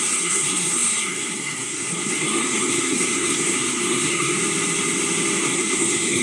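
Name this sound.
sawmill saw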